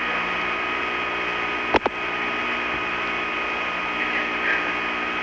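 Steady hiss and hum with a few thin steady tones, broken by a sharp double click about two seconds in.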